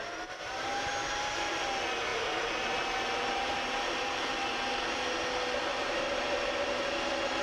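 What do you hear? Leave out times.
Hemsaw NG120XL portable metal-cutting bandsaw starting up and running steadily as its blade cuts dry through a rusty round steel bar: a steady motor whine over a hiss.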